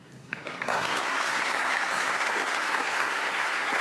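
Audience applauding: a few scattered claps, then full, steady applause from about a second in.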